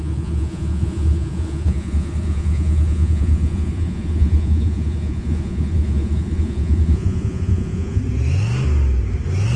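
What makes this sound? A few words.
car engine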